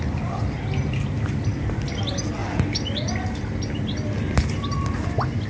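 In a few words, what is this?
bird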